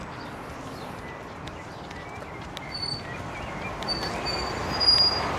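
A city bus pulling in to a stop, its engine and road noise growing louder as it draws close, with a few brief high squeals from its brakes in the second half.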